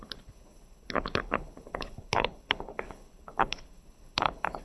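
Stylus tapping and scratching on a tablet's glass screen during handwriting: faint, irregular clicks and short scratches.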